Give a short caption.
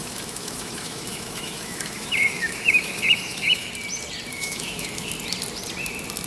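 Chicken tikka skewers sizzling quietly on a nonstick grill pan, with a few sharp clicks. Short bursts of high chirping come several times and are the loudest sounds.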